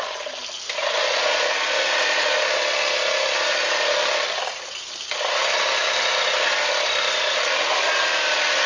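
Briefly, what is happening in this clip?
Motor of a small corded handheld electric tool working on a fish, a steady whine that wavers in pitch as it meets resistance.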